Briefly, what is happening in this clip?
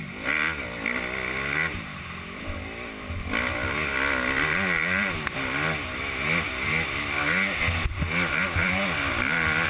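Motocross bike engine revving up and down over and over as the rider accelerates, shifts and backs off around a dirt track, heard from a helmet-mounted camera.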